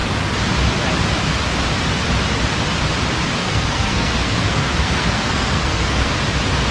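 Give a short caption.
A steady, even rushing hiss that does not change.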